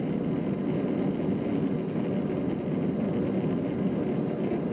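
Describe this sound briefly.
Boeing 737-800 landing, heard from inside the cabin: a steady engine and airflow hum.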